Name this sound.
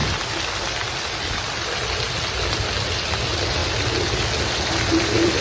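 fountain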